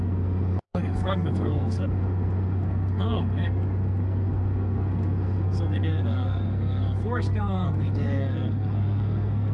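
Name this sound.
car interior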